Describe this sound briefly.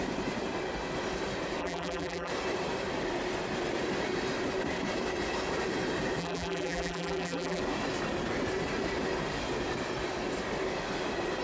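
Freight train's boxcars and refrigerator cars rolling past at steady speed: a continuous rumble with repeated wheel clicks on the rails.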